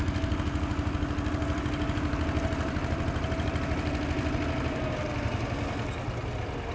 Baoyang Branch Rd, Baoshan Qu, Shanghai Shi, China - Noisy barge in cruise terminal
A simple barge steered by one man and driven by an old retrofitted motor, used to transport passengers in the terminal. We can hear the change of gears. Sound of nearby clapping water
Une barge rudimentaire, pilotée par un homme et équipé d’un ancien moteur, bruyant. La barge est utilisée pour transporter des passagers dans le terminal. On peut entendre les changements de vitesse du moteur. Bruit d’eau sur la berge.